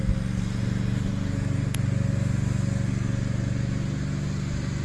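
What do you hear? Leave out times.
Bad Boy zero-turn mower engine running at a steady speed as it drives across the lawn towing a sprayer cart.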